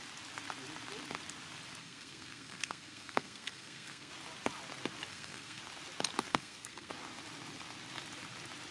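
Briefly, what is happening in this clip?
Raindrops falling: a steady hiss with scattered sharp taps of single drops at irregular intervals.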